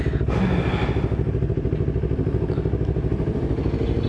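Motorcycle engine idling steadily, starting abruptly at the outset and running with an even low throb.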